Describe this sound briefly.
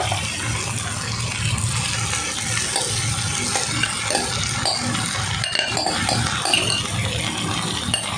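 A slotted metal spatula stirring flattened rice (poha) into frying vegetables in a metal wok (kadhai), over a steady faint sizzle.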